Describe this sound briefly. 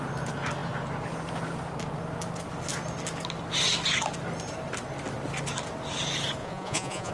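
A dog panting and snapping in short hissy bursts, with a few sharp clicks, over a steady low hum.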